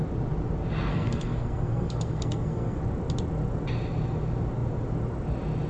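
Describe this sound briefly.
Scattered computer mouse clicks, often in quick pairs, while the computer is being adjusted to fix a glitching screen, over a steady low hum.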